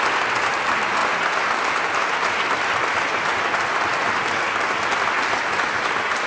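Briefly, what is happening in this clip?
Audience applauding in a concert hall.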